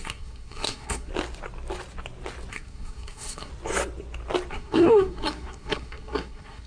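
Crisp crunching and wet chewing of a bite of napa cabbage kimchi, heard close up, with many small irregular crackles. About four and a half seconds in there is a short hum of the voice.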